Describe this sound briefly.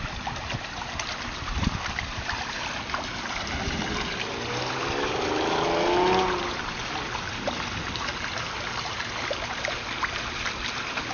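Steady rain falling and running off during a thunderstorm.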